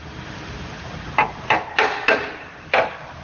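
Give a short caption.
Narrow belt sander (belt file) running against the sheet-metal seam of a car body.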